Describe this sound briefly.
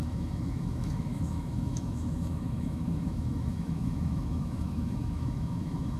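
Steady low rumble of a Boeing 737-800's CFM56 jet engines and rushing air, heard inside the cabin during the climb after takeoff.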